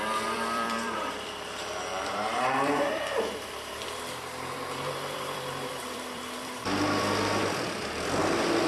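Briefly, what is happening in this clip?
Dairy cows mooing.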